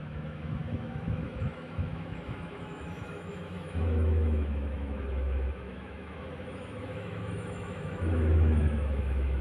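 Diesel engine of a heavily loaded FAW tractor-trailer running at low speed with a steady low drone, surging louder twice under throttle as it works around a steep hairpin with its load of concrete piles.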